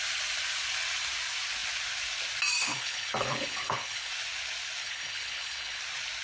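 Chicken, broccoli and spaghetti sizzling steadily in hot olive oil in a non-stick frying pan. About two and a half seconds in comes a sharp ringing clink, the loudest sound, followed by a couple of short knocks a second later.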